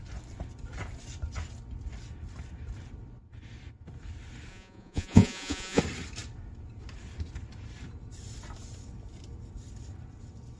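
Hands working soft, sticky bread dough in a glass bowl, pinching off pieces and rolling them into balls, with soft squelching and rubbing. About five seconds in comes a louder rustle with two knocks, about half a second apart.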